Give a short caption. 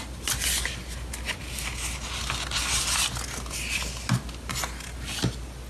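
Wild Unknown Tarot cards being shuffled hand over hand.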